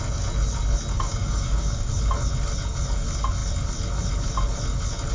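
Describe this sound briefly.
Monark pendulum cycle ergometer being pedalled against its friction belt at 0.5 kp: a steady whirring hiss from the flywheel.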